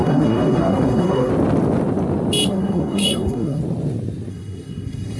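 A vehicle horn beeps twice, short and high-pitched, about two seconds in, the beeps under a second apart. Underneath is the steady rumble of wind and road noise from the moving vehicle, which eases off near the end.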